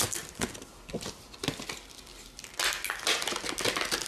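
Plastic crackling and clicking in two spells, about half a second in and again from about two and a half seconds in, as crinkly packaging and a clear plastic phone case are handled.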